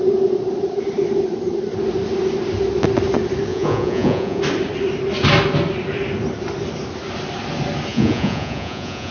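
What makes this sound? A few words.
hum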